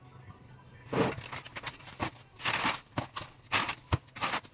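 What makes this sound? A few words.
plastic rustling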